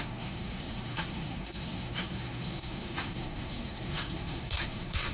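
Scattered faint clicks of a computer mouse, then two louder keyboard keystrokes near the end as a dimension value is typed in. A low steady hum runs under them.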